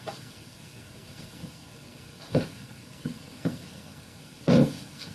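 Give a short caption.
Plastic rolling pin rolling out bun dough on a work surface.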